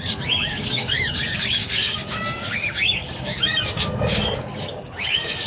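A flock of budgerigars chirping and chattering: many quick, overlapping arched chirps that go on without a break.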